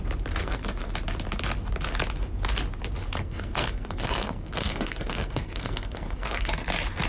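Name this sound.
plastic wrapper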